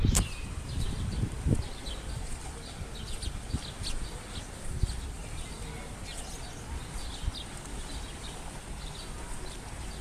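Small birds chirping in short, irregular calls, over a low gusty rumble of wind on the microphone.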